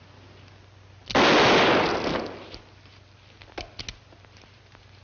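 A single revolver gunshot about one and a half seconds in, very loud, with a long reverberating tail that dies away over about a second, followed by a few short clicks about two seconds later.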